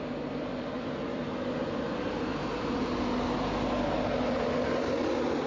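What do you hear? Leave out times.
A Class 91 electric locomotive hauling Mark 4 coaches runs into the platform with a steady electric hum.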